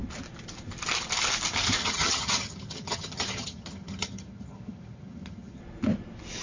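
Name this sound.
card pack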